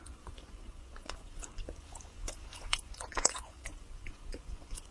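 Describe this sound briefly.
Close-up mouth sounds of someone biting and chewing soft white bread: many small wet clicks and smacks at an uneven pace.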